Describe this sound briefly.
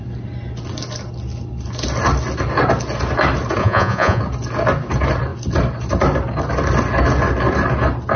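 Stone pestle grinding and pounding dried chiltepín chiles, black peppercorns and coarse sea salt in a volcanic-stone molcajete.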